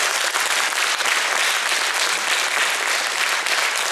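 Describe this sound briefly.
Audience applauding.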